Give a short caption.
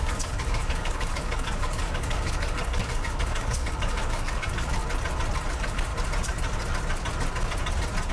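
Avery 40-80 prairie tractor's large engine running steadily, heard up close from the operator's platform.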